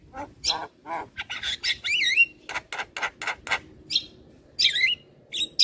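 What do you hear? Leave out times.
Javan myna singing: long runs of fast, repeated harsh chattering notes mixed with squawks and whistles, broken by short pauses.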